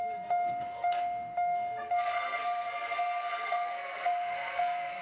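Miniature railway level-crossing signal sounding its kan-kan warning bell, one ringing tone struck at about two strikes a second. A steady rushing noise joins about one and a half seconds in.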